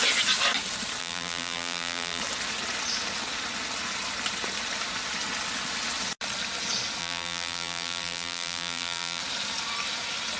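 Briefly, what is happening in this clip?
Chicken curry sizzling and bubbling in a large iron kadai.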